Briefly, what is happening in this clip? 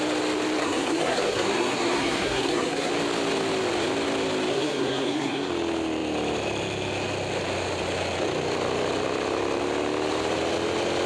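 Moto Morini 350 racing motorcycle engine running hard.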